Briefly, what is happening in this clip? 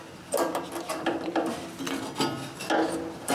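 A hand tool working a steel cotter pin on a snowblower's auger drive shaft, being straightened before it is pulled: irregular metal clicks and scrapes, a few sharp taps with a short ring.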